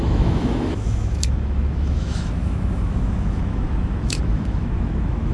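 Steady low outdoor rumble, with a hand brushing close to the microphone at the start and three short sharp clicks about one, two and four seconds in.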